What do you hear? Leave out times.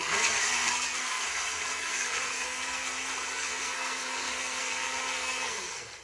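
A few clicks and sharp knocks.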